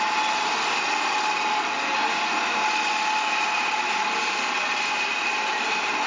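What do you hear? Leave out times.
Tormach 1100 CNC with Duality Lathe turning a wooden spindle: a steady machine whine with a couple of constant tones, with the cutting tool shaving the spinning wood.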